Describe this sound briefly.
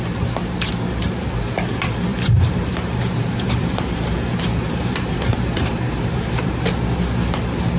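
A deck of oracle cards being shuffled by hand: a scatter of soft, irregular card clicks and slaps.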